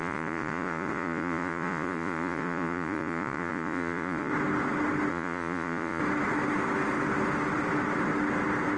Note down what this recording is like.
Long trains carry the brown coal along special tracks to the power stations where it is burnt. This one is waiting for the signal.